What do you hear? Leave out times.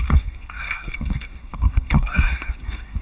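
Ice tools striking and biting into a frozen waterfall: irregular sharp thwacks with chips of ice, over a low rumble on the helmet-mounted camera.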